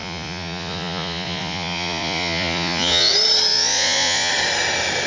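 Freewing Mirage 2000 V2's 80 mm 12-blade electric ducted fan whining and growing steadily louder as the jet comes in. About two and a half seconds in, it spools up with a sharply rising, louder whine as it is throttled up and climbs away.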